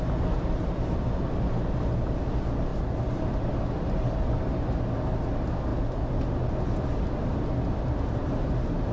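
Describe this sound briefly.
Steady engine drone and road noise heard inside the cab of a new HGV truck cruising at speed. The diesel engine makes a low, even hum over the tyre and wind rumble, with no change in pitch.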